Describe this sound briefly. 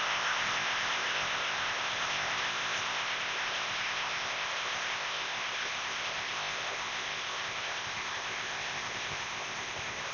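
Ornamental fountain: dozens of thin arcing water jets splashing steadily into a shallow basin.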